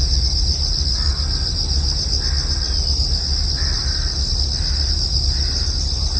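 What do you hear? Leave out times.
Outdoor dawn ambience: a steady high-pitched insect chorus over a low rumble, with birds calling now and then.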